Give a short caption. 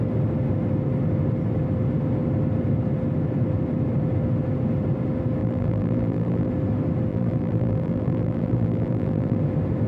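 Steady airliner cabin noise in flight: the jet engines' drone and rushing airflow, with a constant hum on one note.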